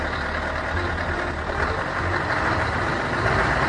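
A steady engine sound like a heavy vehicle idling: a low rumble under a dense, gritty noise, growing slightly louder toward the end.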